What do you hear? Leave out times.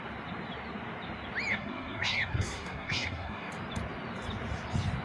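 Duckling peeping.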